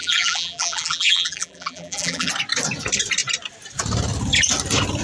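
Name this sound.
budgerigar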